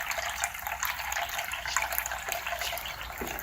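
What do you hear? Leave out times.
Steady rushing, water-like background noise with a low hum underneath.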